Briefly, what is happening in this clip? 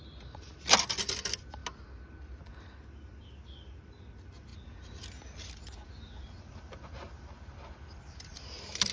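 Handling noise: two short bursts of clicking and clattering.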